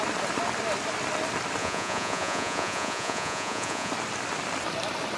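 Heavy monsoon rain pouring down as a steady, even hiss.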